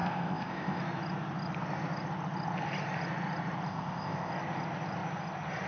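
Steady low engine hum, like a vehicle idling, with a faint regular high ticking two or three times a second; no siren tone.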